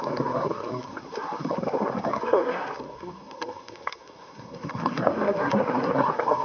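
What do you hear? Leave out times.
Scuba diver breathing through a regulator underwater.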